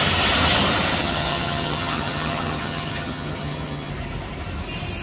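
Twin-engine business jet passing low overhead on approach with its landing gear down: a loud jet rush that is loudest at the start and fades steadily as the aircraft flies away.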